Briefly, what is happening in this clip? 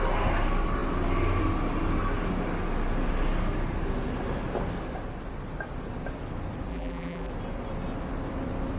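City street traffic.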